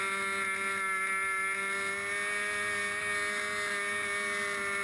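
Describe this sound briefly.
Riding lawn mower's engine running at a steady high speed through a tall open exhaust stack as the mower drives along, its pitch wavering only slightly.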